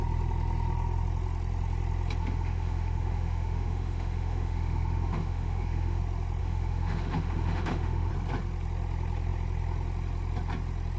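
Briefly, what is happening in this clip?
Steady engine idling sound, a low even hum that does not change in pitch or level.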